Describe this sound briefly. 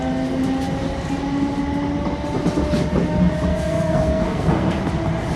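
Inside a Class 455 electric multiple unit on the move: the wheels rumble steadily on the track with a few clicks from rail joints. Over this, the traction motors whine, rising slowly in pitch as the train picks up speed.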